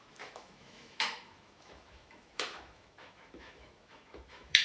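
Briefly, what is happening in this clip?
A few sharp clicks from a hand-held dog-training clicker.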